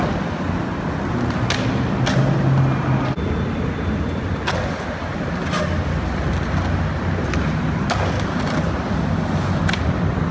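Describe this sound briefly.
Skateboard wheels rolling over concrete.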